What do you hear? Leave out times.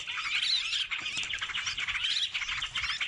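Noisy flock of yellow-vented bulbuls calling: many overlapping chattering calls run on without a break. This is the kind of busy bulbul chorus played as a lure call to draw wild bulbuls in.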